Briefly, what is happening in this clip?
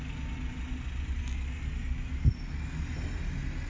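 Bus engines running, a low steady rumble.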